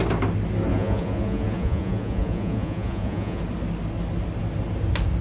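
A few sharp clicks and knocks from handling wiring and connectors at an RV refrigerator's exterior access panel, two of them close together near the end, over a steady low hum.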